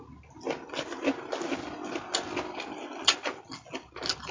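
Close-up mouth sounds of someone chewing a mouthful of fried frog meat and rice: many short wet clicks and smacks at an irregular pace.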